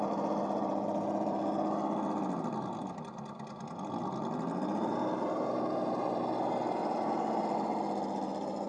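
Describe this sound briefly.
Electric motor and geared drivetrain of a radio-controlled scale rock crawler whining as it climbs over rocks.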